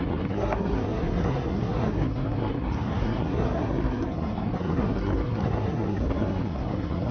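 Steady low rumble of a car on the move: road and wind noise.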